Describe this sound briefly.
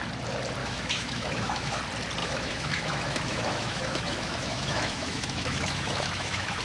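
Water trickling and running steadily.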